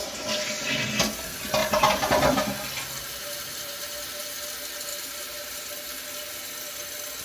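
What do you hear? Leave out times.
2012 Kohler Cimarron toilet flushing with its tank lid off.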